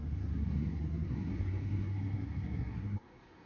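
A steady low rumble with a faint high whine over it, cutting off suddenly about three seconds in, leaving near silence.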